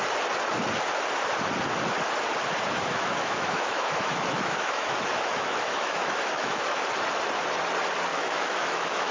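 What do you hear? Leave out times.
Water rushing and splashing as a small car fords a shallow stream, its wheels churning through the current.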